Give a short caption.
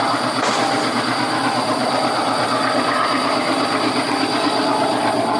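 Passenger coaches of an express train rolling past on the track, their wheels clattering steadily over the rail joints as the tail of the train moves away.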